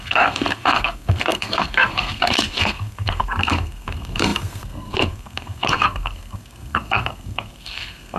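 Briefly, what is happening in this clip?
Hands squishing, pressing and stretching butter slime, making an irregular string of sticky pops and crackles, some sharper and louder than others.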